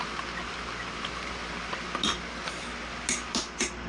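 A stirring utensil clinking against a glass measuring cup of liquid plastisol: one tap a little over two seconds in, then three quick taps near the end.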